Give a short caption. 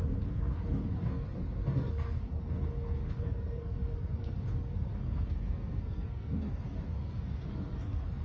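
Interior ride noise of an X'Trapolis electric multiple unit running at speed: a steady low rumble of wheels on rail.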